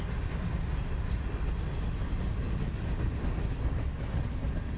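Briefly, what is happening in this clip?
Freight cars of a mixed manifest train (gondolas, flatcars, covered hoppers) rolling past at close range: a steady low rumble of steel wheels on rail.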